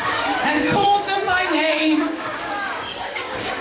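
Several people talking over one another in a large hall: indistinct chatter from the stage and audience.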